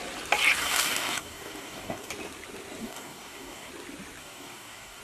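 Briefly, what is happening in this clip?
A spatula stirring and scraping filling in a pan.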